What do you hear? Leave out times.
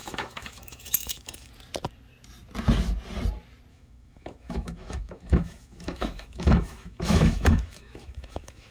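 Sticking dresser drawers being tugged open and pushed shut: scraping and clunks.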